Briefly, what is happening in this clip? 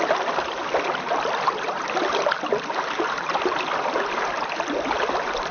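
River water flowing steadily, a dense, even trickling and splashing.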